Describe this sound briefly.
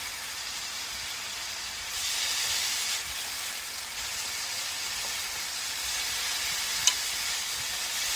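Julienned burdock root and carrot sizzling in a frying pan as they are stir-fried with chopsticks.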